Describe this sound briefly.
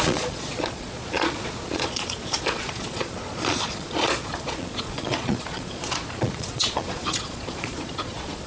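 Close-up eating sounds: people chewing and biting food, with many small irregular crunches, clicks and mouth smacks.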